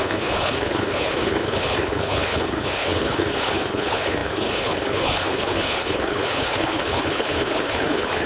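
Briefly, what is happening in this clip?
Electric hand mixer running at high speed, its beaters whipping chilled cream in a bowl: a loud, steady motor sound.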